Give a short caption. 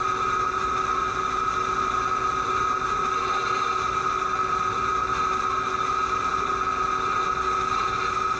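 Lincoln Electric VRTEX 360 virtual welding simulator playing its simulated flux-cored arc-welding sound. A low steady hum comes first.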